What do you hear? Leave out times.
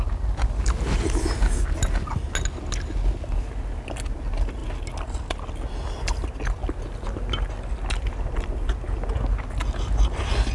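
Metal knives and forks clicking and scraping on a cast-iron cauldron-lid griddle while people chew.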